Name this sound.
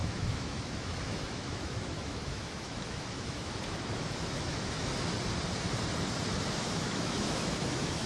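ocean waves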